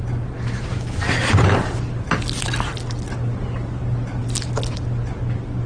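Rustle of clothing and a soft thump, about one and a half seconds in, as someone sits down on a wooden floor, then a few small sticky, crinkly clicks of cake being pulled apart by hand and eaten, over a steady low hum.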